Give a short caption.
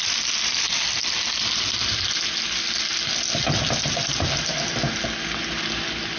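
Two whole flour-dredged brook trout sizzling in hot butter in a cast-iron skillet.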